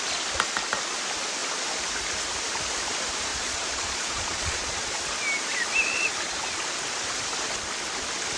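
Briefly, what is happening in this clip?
Steady rushing of a running stream.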